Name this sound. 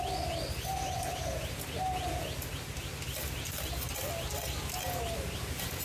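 pigeon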